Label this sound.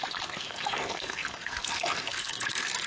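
stream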